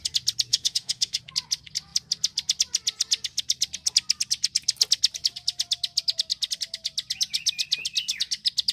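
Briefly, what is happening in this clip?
Plain prinia (prenjak sawah) giving its rapid 'klik' call: a fast, unbroken run of sharp clicking notes, with a short chirp breaking in now and then.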